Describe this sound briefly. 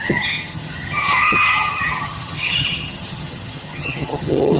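Forest ambience: a steady high-pitched insect drone.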